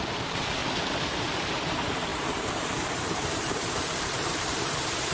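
Loud, steady rush of fast-flowing water.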